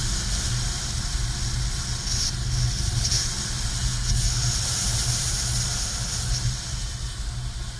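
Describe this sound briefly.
Airflow rushing over the microphone of a paraglider pilot's harness-mounted camera in flight.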